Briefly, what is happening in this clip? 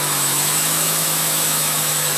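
Small 18-horsepower engine of a Wood-Mizer sawmill, just started, running at a steady speed.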